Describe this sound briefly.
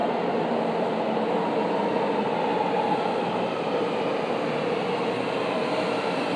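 São Paulo Metro Line 1 subway trains in an underground station.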